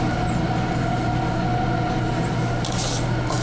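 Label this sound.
spoon and bowl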